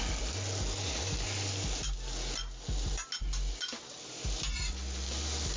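Diced onions and red bell pepper sizzling steadily on a hot steel flat-top griddle. A few sharp taps and scrapes of a metal spatula on the steel come from about one and a half seconds in, as the pepper is added and spread.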